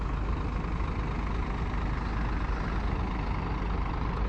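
Scania coach's diesel engine idling with a steady low rumble.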